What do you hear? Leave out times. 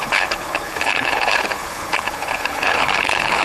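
Off-road 4x4 engine running while crawling a rocky trail, with scattered knocks and rattles from rocks and the vehicle.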